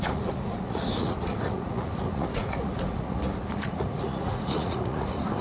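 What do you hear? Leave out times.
Metal tongs clicking and tapping against a wire grill grate over a charcoal fire as beef tongue is turned, in scattered sharp clicks over a steady low rumble.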